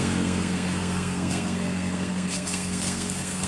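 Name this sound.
engine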